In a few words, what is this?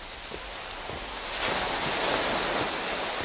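ocean waves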